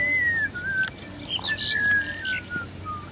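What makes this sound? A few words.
whistling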